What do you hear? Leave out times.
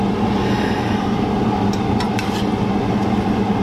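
Metal tongs clinking and scraping against a stainless steel skillet as noodles and tofu are tossed, about a dozen scattered clicks. A steady low hum runs underneath.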